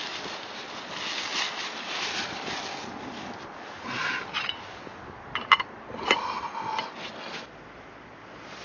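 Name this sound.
plastic bag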